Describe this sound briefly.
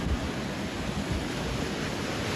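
Small waves breaking and washing up the sand at the shoreline, a steady rushing surf, with wind buffeting the microphone.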